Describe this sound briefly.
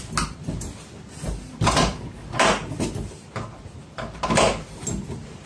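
Crow pulling and pecking at a metal lever door handle: the handle and latch rattle and clack, and the door knocks in its frame. About seven irregular knocks.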